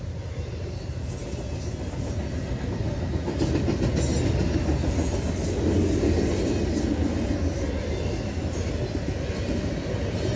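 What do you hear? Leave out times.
Double-stack container freight cars rolling steadily past: a continuous rumble of steel wheels on rail, with a repeating rhythm of wheel sets crossing rail joints.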